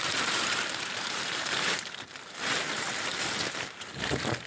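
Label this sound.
grass rustling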